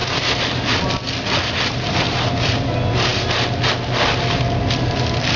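Rustling and scraping of frozen packages as someone rummages inside an open chest freezer, with many small irregular clicks, over a steady low hum of refrigeration.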